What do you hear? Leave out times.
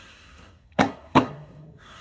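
Irregular sharp knocks and clacks of a wooden piece and a tape measure being handled against a plywood floor, about a dozen.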